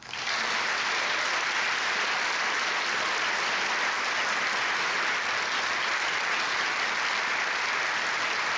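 Audience applauding steadily, fading in over the first half second.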